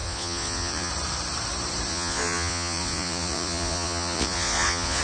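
Crickets chirring faintly in one steady, unbroken high trill, with a few faint clicks about four to four and a half seconds in.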